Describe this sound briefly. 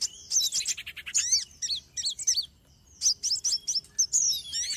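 Bird-lure recording of olive-backed sunbirds giving agitated alarm chirps mixed with a female common iora calling. Fast, sharp, high chirps run throughout.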